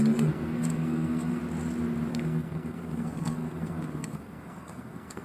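Trading cards being handled, with light clicks and taps, over a steady low hum that fades away about three and a half seconds in.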